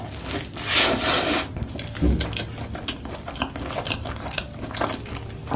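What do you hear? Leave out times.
Close-miked biting and chewing of a large choux cream puff drizzled with melted Nutella chocolate: many short mouth clicks and smacks, with a few louder bites.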